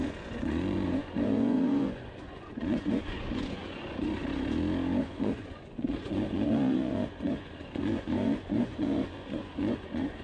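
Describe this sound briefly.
Dirt bike engine revving up and down while being ridden, the pitch rising and falling with each throttle change.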